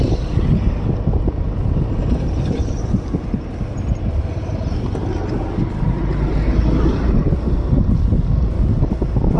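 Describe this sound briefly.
Loud, steady wind rumble on the microphone of a moving camera, mixed with road noise.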